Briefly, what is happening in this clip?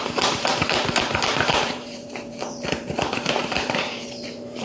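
A tarot deck being shuffled by hand: rapid crisp clicks and taps of cards in two spells, sparser in between, before cards are drawn and laid on the cloth.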